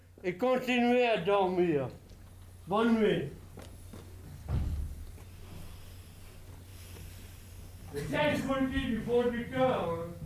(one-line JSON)
{"title": "Salle Renoir, Projection en presence de J.M Straub", "latitude": "50.70", "longitude": "3.15", "altitude": "44", "timezone": "GMT+1"}